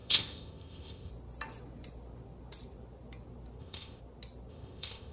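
Pastry wheel cutter slicing strips in soft dough on a silicone mat: a string of short clicks as the wheel strikes and runs along the mat, the strongest a moment after the start and the rest roughly one every half-second to second, over a low steady hum.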